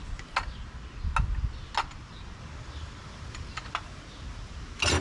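Sharp metallic clicks and clinks of 727 automatic transmission internals being handled and set on a metal bench: about six separate ticks spread out, then a louder clatter about five seconds in.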